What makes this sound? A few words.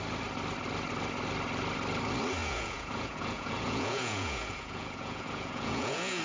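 motorcycle engine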